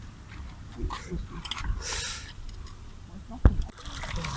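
A person wading into a swimming pool: a brief splash of water about two seconds in, then two dull thumps near the end.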